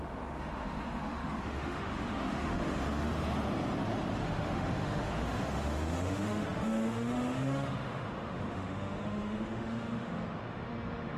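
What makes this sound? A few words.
car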